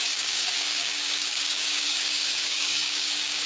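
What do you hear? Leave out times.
Flour-coated chicken nuggets frying in a pan of hot oil.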